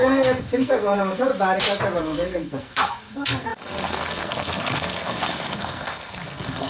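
A metal spoon clinking and scraping against a metal wok of meat, a few sharp knocks in the first half, then the meat sizzling steadily as it fries from about four seconds in.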